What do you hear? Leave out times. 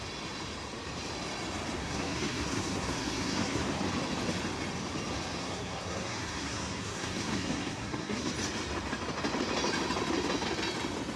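Freight train of tank cars and covered hoppers rolling past at trackside, steel wheels rumbling and clacking steadily on the rails, swelling and easing a few times as the cars go by.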